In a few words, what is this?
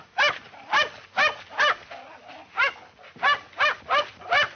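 dog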